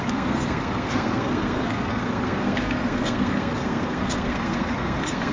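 Motorway traffic noise: a vehicle engine running with a steady hum, with a few scattered short, sharp clicks.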